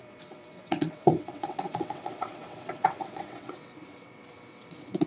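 Wooden rolling pin rolling out a thin round of pastry dough on a floured countertop: soft, irregular scraping and light knocks starting about a second in, with a short cluster of louder knocks near the end.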